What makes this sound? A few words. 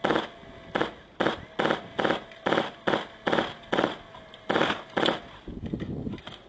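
airsoft rifle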